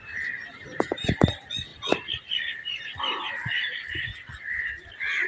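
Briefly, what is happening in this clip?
Birds chirping and chattering in a continuous busy stream.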